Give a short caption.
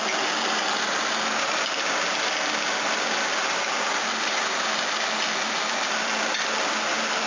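Cordless drill spinning the threaded drive rod of a home-built CNC router, driving the gantry along its angle-iron track through an anti-backlash nut in place of the stepper motors.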